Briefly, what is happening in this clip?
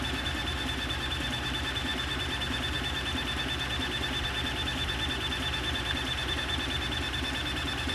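VzBoT 330 3D printer running a print at speed.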